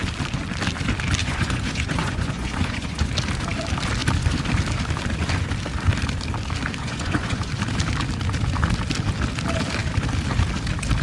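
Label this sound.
footsteps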